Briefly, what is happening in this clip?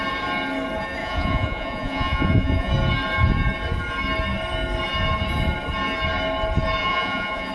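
Church bells pealing, many bell tones ringing together and overlapping in a dense, steady wash.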